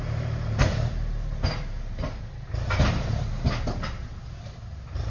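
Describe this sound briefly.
Diesel farm tractor engine running.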